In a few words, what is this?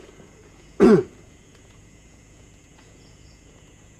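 cough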